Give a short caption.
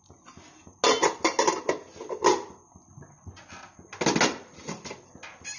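Metal cookware and utensils clinking and clattering.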